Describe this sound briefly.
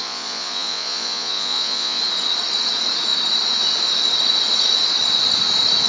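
Shinkansen train at the station platform: a steady high-pitched squeal of several tones over a rumble, growing louder for most of the stretch.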